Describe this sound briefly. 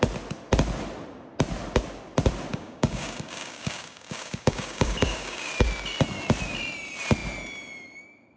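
California King consumer firework cake firing in rapid volleys: sharp shots and bursts with crackle, in several runs broken by brief pauses.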